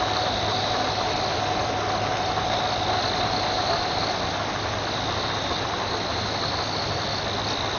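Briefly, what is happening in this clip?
Crickets chirping steadily in a pulsing high chorus.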